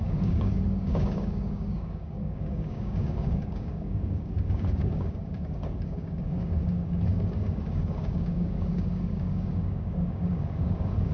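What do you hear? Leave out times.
Scania N230UD double-decker bus's five-cylinder diesel engine heard from the upper deck while driving, a heavy low rumble whose note rises and falls with the revs and gear changes.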